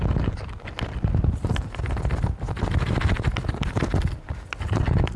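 Wooden rolling pin rolled over a dough sheet on a hexagonal pelmeni mould, pressing the dumplings through: a run of irregular knocks and clicks over a low rumble.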